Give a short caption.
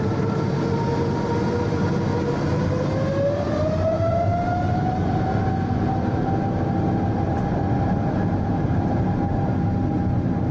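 Boeing 777-300ER's GE90-115B turbofan engines spooling up to takeoff thrust, heard from inside the cabin.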